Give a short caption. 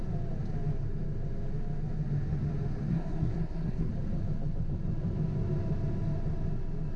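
Caterpillar 973C track loader's six-cylinder diesel engine running steadily under load, heard from inside the cab, with a deep rumble and a higher tone that wavers up and down now and then.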